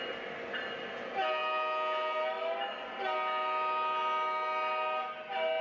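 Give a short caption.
Sound system of a Lionel O scale Union Pacific diesel locomotive: a diesel horn sounded in a series of long and short blasts over the rumble of the engine sound and a steadily repeating bell.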